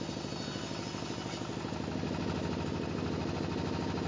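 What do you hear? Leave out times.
A powered sawmill saw running continuously while ripping small mahogany logs lengthwise into boards and battens.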